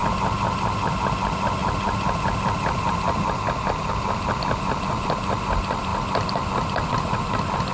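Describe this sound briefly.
Small electric motor-generator running steadily, a light, even whirring buzz, while it lights two small bulbs from its output. A few sharp clicks break in, the loudest a quick double click late on.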